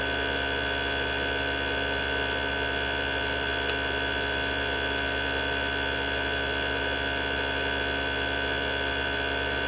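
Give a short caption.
Mini benchtop centrifuge running at speed with its lid closed, spinning small tubes of cow blood to separate them into their components. A steady motor hum and whine with several fixed tones that does not change.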